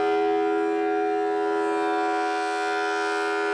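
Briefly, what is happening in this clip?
Federal Signal Thunderbolt 1000 rotating siren sounding a steady alert tone: a two-note chord of about 325 and 408 Hz from its 4/5-port chopper. As the horn turns at about 4 RPM.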